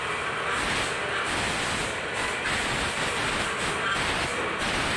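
Compressed air hissing from a blow gun on a coiled air hose, swelling in several short bursts over the steady noise of a machine shop.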